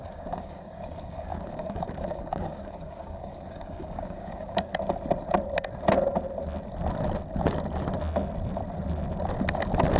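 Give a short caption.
Mountain bike riding down a rough dirt trail, heard through a bike-mounted action camera: steady tyre and wind rumble with many sharp rattling knocks over bumps.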